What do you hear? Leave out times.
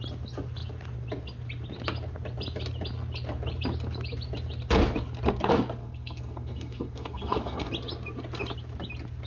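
Many day-old chicks (Buff Orpington, Cream Legbar and Black Copper Marans) peeping continuously in quick, high chirps over a low hum.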